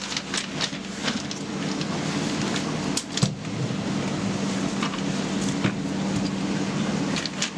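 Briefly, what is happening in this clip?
A worker's boots, harness and gear knocking and scraping against timber and rock as he crawls through a low opening in a mine inset, over a steady low machine hum.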